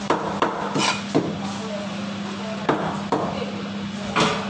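Heavy cleaver striking fish on a cutting block: about seven sharp, unevenly spaced chops, over a steady low hum.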